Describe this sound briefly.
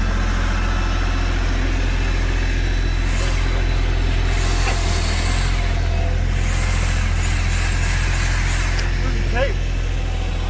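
A DeWalt 60-volt brushless battery chainsaw cutting through a large ash log, its motor whining in and out of the cut. A tractor engine idles underneath with a steady low hum.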